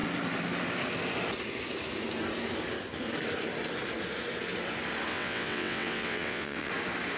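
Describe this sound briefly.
N scale Bachmann Thomas model locomotive and cars running along the track, a faint steady whir of the small motor and wheels.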